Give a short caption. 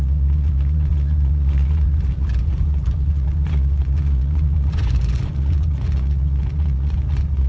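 Pickup truck driving over rough field ground, heard from inside the cab: a steady low rumble of engine and tyres.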